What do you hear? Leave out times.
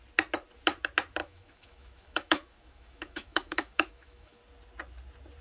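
Ceramic spoon clinking and scraping against a ceramic bowl as curry and rice are stirred, in irregular runs of sharp clinks.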